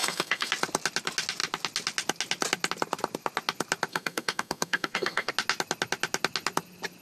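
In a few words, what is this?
knife chopping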